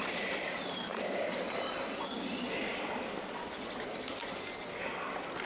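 Insects buzzing steadily in a high, even drone, which grows louder near the end. A single faint click sounds about four seconds in.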